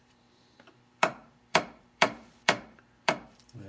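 Small hammer tapping a pin into a wooden model bowsprit: five sharp, light taps about half a second apart. The pin is going into a pilot hole that was not drilled quite deep enough.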